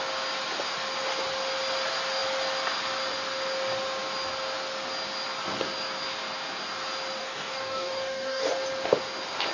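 Steady hiss and hum of a running motor with a constant whine. A few short sounds come near the end, the sharpest about eight and a half seconds in.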